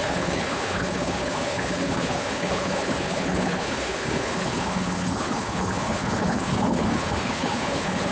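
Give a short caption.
Sawmill band saw running steadily while wide wooden planks are fed through its blade, with a repeating hum.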